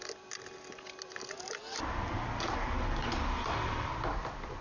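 Light clicks and taps of hard plastic as the two halves of a Kranzle M2000 pressure-washer trigger gun are handled and a screwdriver works the housing screws. A low background rumble comes in about one and a half seconds in.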